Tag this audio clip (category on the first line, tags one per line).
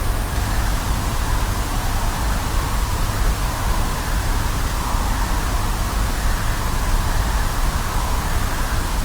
Soundscapes > Nature
meadow
alice-holt-forest
soundscape
phenological-recording
raspberry-pi
natural-soundscape
field-recording
nature